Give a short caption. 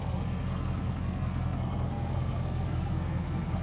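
Diesel engine of a 2011 Ford F-250 idling steadily: a low, even hum that does not change.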